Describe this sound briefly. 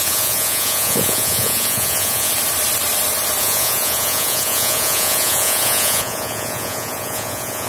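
Washed, still-wet chopped spinach sizzling and hissing in hot oil on top of fried onions in a pot, stirred with a wooden spoon.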